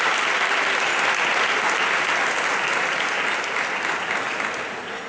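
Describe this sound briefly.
Audience applauding.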